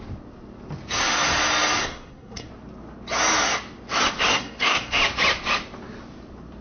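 Cordless drill run in short bursts: a run of about a second, a shorter one whose motor pitch rises and falls, then a string of quick trigger blips. It is spinning a tape-wrapped post-screw fid held in its chuck.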